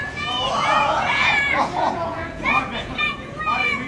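Several high-pitched voices shrieking and yelling excitedly at once, in wordless bursts.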